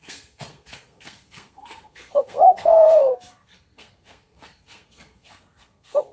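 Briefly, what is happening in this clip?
Caged spotted dove (tekukur) cooing.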